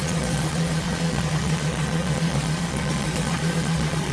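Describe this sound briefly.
Steady low drone of a fishing boat's engine and deck machinery hauling lines.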